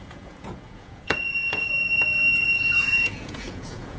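Multimeter continuity beeper sounding one steady high beep for about two seconds, starting with a click as the probes make contact. It signals a short between the drain and source pins of a motherboard MOSFET.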